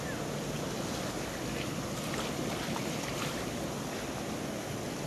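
Floodwater rushing through a concrete sluice gate and churning downstream, a steady, heavy rush of turbulent water with no let-up.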